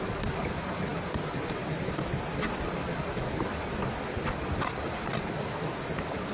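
Irregular sharp knocks and clicks, about ten of them at uneven spacing, the loudest about four and a half seconds in, over a steady hiss with a faint high steady tone.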